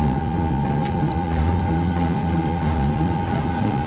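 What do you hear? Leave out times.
Steady low rumble of a jet airliner in flight, with a constant high hum held over it.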